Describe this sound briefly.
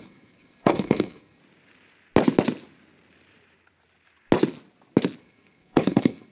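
Rifle fire from several soldiers on a firing line: about fifteen single shots at irregular intervals, often two or three in quick succession, each a sharp crack with a short echo off the range.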